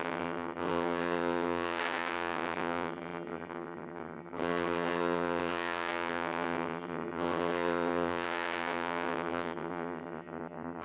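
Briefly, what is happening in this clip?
Fireworks display.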